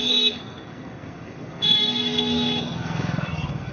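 Vehicle horn honking twice: a short toot, then a longer one lasting about a second. A low pulsing rumble follows near the end.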